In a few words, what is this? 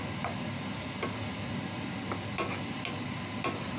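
frying pan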